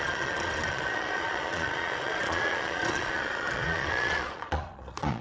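Electric hand mixer running steadily with a high whine, its beaters creaming room-temperature cream cheese in a glass bowl. The motor stops about four and a half seconds in, followed by two sharp knocks.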